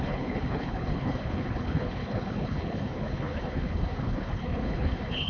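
Steady rumble of idling vehicles and traffic at a covered curbside, with a short, high beep about five and a half seconds in.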